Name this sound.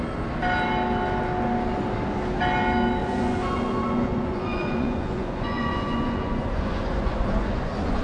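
bell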